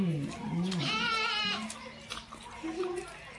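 A goat bleating: one wavering call about half a second in.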